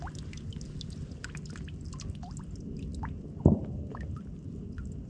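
Water dripping and trickling in scattered small drips over a steady low rumble, with one sharp knock about three seconds in.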